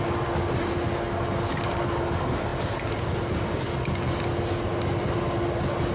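Four short squirts from an aerosol spray paint can, about a second apart starting around one and a half seconds in, lightly dusting a plastic jerry can with weathering paint. Under them runs a steady background rumble with a faint steady hum.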